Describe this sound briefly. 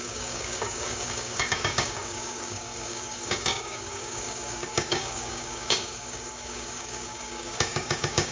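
Stand mixer motor running steadily with a wire whisk in a stainless steel bowl, while pieces of butter are pushed off a plate into the bowl with a spatula, giving scattered clinks and knocks against the bowl and plate.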